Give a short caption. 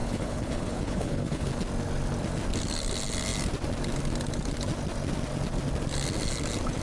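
Fishing boat's outboard motor running steadily at trolling speed, with wind and water noise.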